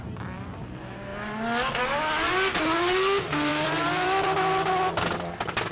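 A performance car's engine accelerating hard. The revs climb, drop with a gear change about three seconds in, then climb again until the sound cuts off near the end.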